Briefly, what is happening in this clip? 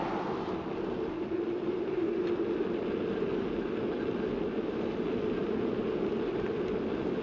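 Steady road and wind noise while riding along a road.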